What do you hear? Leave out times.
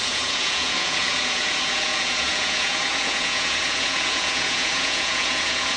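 Horizontal band sawmill running steadily, its blade sawing through a hard small-leaf acacia log.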